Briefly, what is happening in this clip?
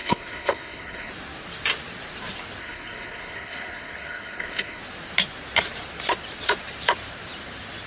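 Irregular sharp clicks and knocks, scattered singly and in small clusters, over a steady high chirring of insects.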